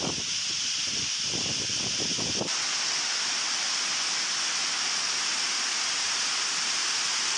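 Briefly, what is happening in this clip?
Rain-swollen waterfalls pouring down rock cliffs: a loud, steady rush of falling water.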